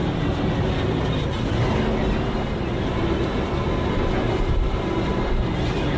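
Open-sided safari truck driving slowly over a rough dirt road, heard from a passenger seat: steady engine and road rumble with a few knocks and rattles.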